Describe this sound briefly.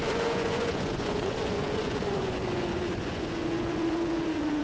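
Kawasaki ZX-10R superbike's inline-four engine at racing speed, heard from a camera mounted on the bike.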